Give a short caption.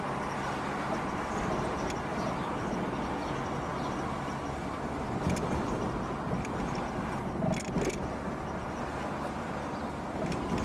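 Car driving slowly along a narrow road, its engine and tyre noise heard from inside the cabin, with a few brief knocks along the way.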